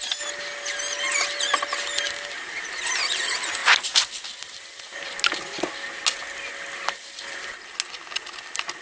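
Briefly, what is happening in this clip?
Scattered light clicks and taps of small plastic and metal RC buggy kit parts and a hex driver being handled while shock absorbers are fitted to the chassis.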